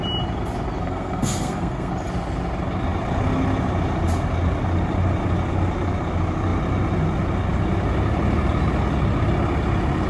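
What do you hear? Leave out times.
UD diesel truck-and-trailer engine running steadily as the rig manoeuvres.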